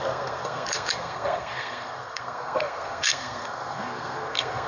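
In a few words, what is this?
pistol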